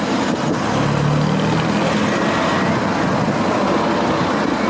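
Wind rushing across the microphone, over passing road traffic, with a vehicle's engine droning briefly about a second in.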